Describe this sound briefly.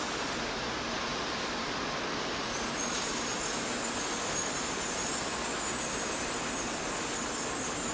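A Tokaido Shinkansen bullet train running along the station track, heard as a loud, steady rushing noise.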